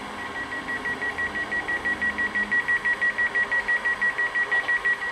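Sound decoder of a Brawa H0 model DB Twindexx Vario train playing a rapid run of high beeps, about six a second, growing louder and stopping with a click near the end.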